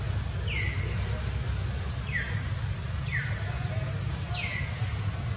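A bird calling faintly: short chirps that fall in pitch, about four or five of them at uneven gaps, over a steady low outdoor rumble.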